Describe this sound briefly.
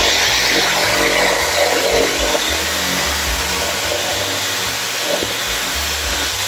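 Corded electric drill running steadily as its bit bores and reams out a hole in a plastic mount so an axle can pass through.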